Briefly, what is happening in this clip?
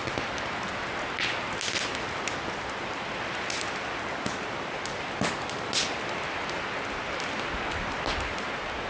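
Campfire of burning wood crackling in a stone fire ring: sharp irregular pops and snaps, some single and some in quick clusters, over a steady hiss.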